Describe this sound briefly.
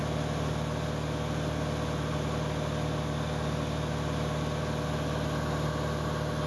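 Small propeller airplane's engine and propeller droning steadily in cruise, heard from inside the cabin: an even rumble with several steady hum tones that never change.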